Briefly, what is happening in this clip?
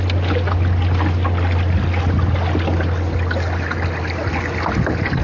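Water slapping and lapping against the hull of a small wooden rowboat under sail, in many short irregular splashes over a steady low rumble of wind on the microphone.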